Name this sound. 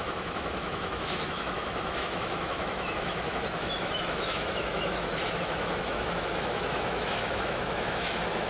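steam train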